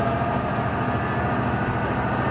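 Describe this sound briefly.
Diesel railcar running along the line, heard from inside the car: a steady engine drone with a few slowly rising whines.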